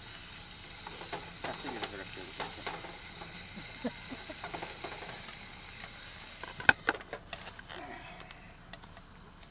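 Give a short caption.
Food sizzling as it fries in a pan, with a few sharp clicks of metal tongs against the pan.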